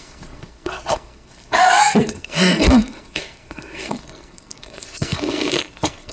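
A short vocal squeal about one and a half seconds in and a sharp thump a second later, then wet mouth sounds of someone biting into and sucking on a lemon half close to the microphone.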